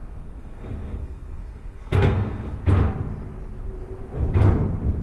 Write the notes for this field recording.
This viaduct is one of the more important road equipment in all Belgium. It's an enormous metallic viaduct on an highway crossing the Mass / Meuse river. This recording is made just below the expansion joint. Trucks make enormous impact, absorbed by special rubber piles. Feeling of this place is extremely violent.